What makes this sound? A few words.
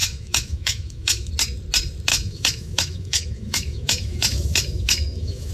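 hammer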